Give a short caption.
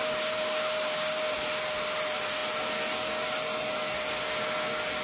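Bissell SpotClean Turbo portable carpet cleaner running steadily with its suction hand tool rubbing back and forth over the carpet to lift a spill.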